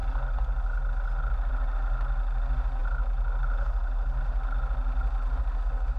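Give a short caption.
Sportfishing boat's engine running steadily, heard from on board as a constant low hum, with a few brief knocks.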